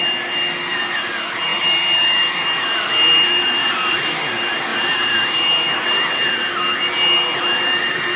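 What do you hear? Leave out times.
Hoover Blade Plus cordless stick vacuum running steadily, with a constant high motor whine and a lower tone that wavers up and down as it works.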